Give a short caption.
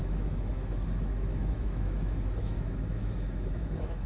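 4x4 truck driving along a dirt trail, with a steady low rumble from the engine and tyres. Three brief scratchy sounds break in.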